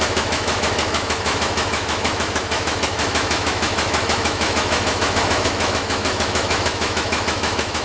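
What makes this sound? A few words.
tractor engine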